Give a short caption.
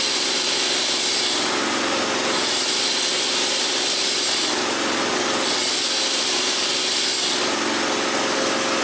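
Small petrol engine running steadily, driving the hydraulic pump of a homemade firewood processor.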